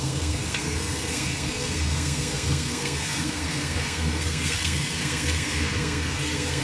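Chunks of meat sizzling as they fry in a stainless steel pot, stirred with a wooden spoon, over a steady low hum.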